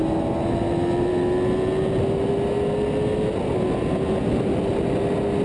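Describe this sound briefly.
Sports motorcycle engine heard onboard at track speed under heavy wind rush, running at high revs.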